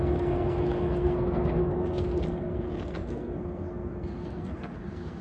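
Motorboat engine running with a steady hum, slowly fading over the last few seconds.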